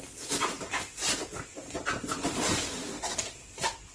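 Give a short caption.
A small white dog turning around and settling into a padded fabric pet bed.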